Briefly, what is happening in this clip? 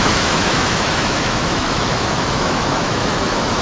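Small creek waterfall pouring over a rock ledge into a pool.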